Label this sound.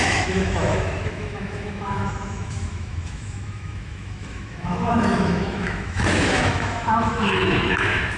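badminton racket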